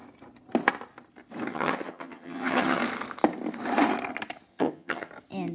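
Frosted Mini-Wheats poured from a clear plastic container into a plastic cereal bowl: a dense rattle of dry pieces lasting about three seconds. It follows a couple of knocks from handling the container.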